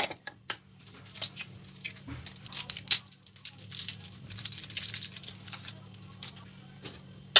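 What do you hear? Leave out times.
Scattered clicks, taps and rustles of kitchen prep: a knife cutting zucchini, spoons tapping, and ingredients dropped into the plastic bowl of a food processor that is not running. A faint steady low hum lies underneath.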